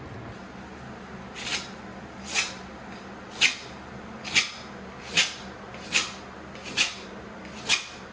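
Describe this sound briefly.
Wall-patching work.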